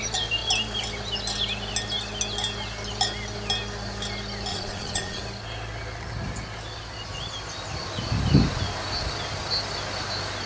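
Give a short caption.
Bells clinking and ringing.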